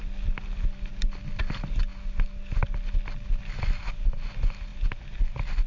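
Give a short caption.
Mountain bike riding down a bike-park trail, with a steady low rumble of wind on the action camera's microphone and many sharp clacks as the bike rattles over bumps.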